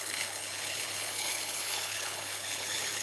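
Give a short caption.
Wood lathe turning a cylindrical wooden blank while a hand-held turning tool cuts into it, with a rasping scrape of shavings tearing off in several passes over a steady low motor hum.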